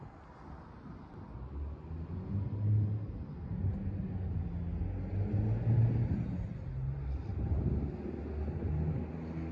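A low, uneven rumble that grows louder about one and a half seconds in.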